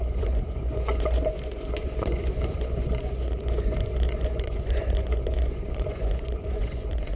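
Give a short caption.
Felt Edict Elite mountain bike ridden along a muddy woodland trail: steady rumble from the tyres and wind on the GoPro's microphone, with frequent sharp clicks and knocks as the bike jolts over rough ground.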